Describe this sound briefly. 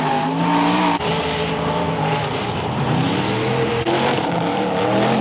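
Lifted mud-bogging trucks on oversized tires revving hard through deep mud, their engine notes rising and falling with the throttle, and the loud churn of tires and spraying mud. The sound jumps abruptly from one truck to another several times.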